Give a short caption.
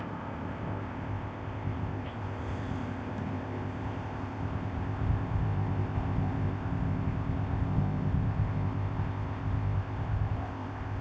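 Steady street traffic noise.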